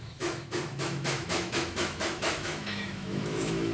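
Rapid, even knocking, about four strikes a second, like hammering, that stops a little under three seconds in. A low droning hum follows near the end.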